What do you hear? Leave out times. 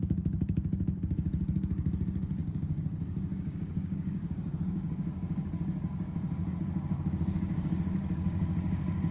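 Motorcycle's air-cooled single-cylinder engine idling steadily through an aftermarket slip-on exhaust.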